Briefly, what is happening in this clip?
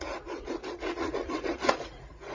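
Knife blade sawing back and forth along the seam of a red plastic coin bank, a quick run of scraping, rasping strokes.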